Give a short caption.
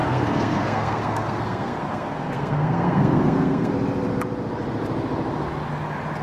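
Jet engines of a Boeing 737 airliner on approach with gear down, a loud steady noise that slowly fades as the aircraft passes overhead and recedes.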